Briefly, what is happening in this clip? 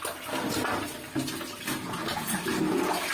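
Shallow muddy water sloshing and splashing as a bare hand gropes about under the surface, with irregular sharp splashes.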